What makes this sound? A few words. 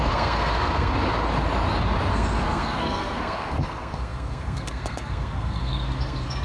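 locomotive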